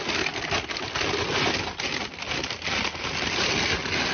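Continuous rustling and crackling noise, with many short irregular crackles.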